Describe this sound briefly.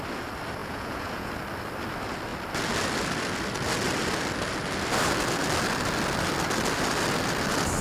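Wind rushing over an onboard camera's microphone on an electric RC T-28 Trojan model, mixed with its motor and propeller, the noise changing abruptly several times.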